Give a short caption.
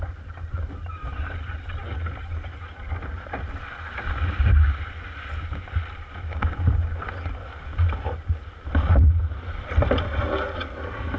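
Hollow rumbling and irregular muffled thuds of an overturned canoe being carried along a portage trail, picked up inside the hull as it jostles on the carrier's shoulders with each step.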